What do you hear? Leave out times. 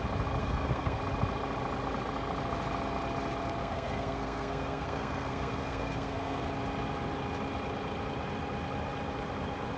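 Paccar 510 hp straight-six diesel engine of a DAF XF106 tractor unit idling steadily.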